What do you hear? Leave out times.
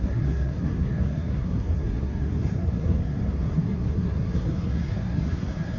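Steady low rumble and hiss of an airliner cabin at the gate, with the ventilation running and a faint steady high whine over it.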